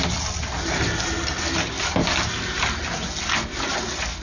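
A trowel-like smoothing tool drawn across wet paint on a door: a faint wet scraping and smearing, with a few soft knocks.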